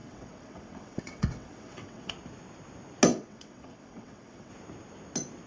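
A few scattered light clicks and knocks of plastic from the Agfa Rondinax developing tank as its yellow handle is turned, with a sharper knock about three seconds in as the measuring cylinder is set down on the table.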